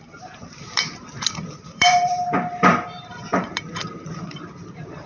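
Metal tools and parts clinking and clanking in a series of sharp knocks, about six in all. The loudest, about one and a half seconds in, leaves a short ringing tone.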